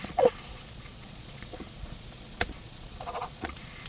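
Drafting instruments handled on a drawing board: one short squeak falling in pitch about half a second in, then a few light clicks and taps.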